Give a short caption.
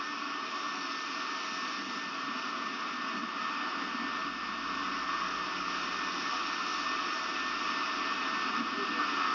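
A steady, even hiss with no distinct events.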